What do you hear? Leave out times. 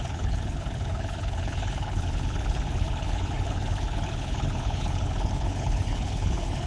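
John Deere tractor's diesel engine running steadily at low revs as the tractor reverses slowly.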